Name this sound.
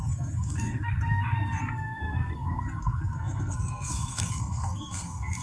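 rooster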